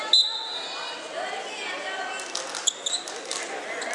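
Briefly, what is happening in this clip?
Voices of coaches and spectators shouting in a gym hall, with sharp high squeaks from wrestling shoes on the mat.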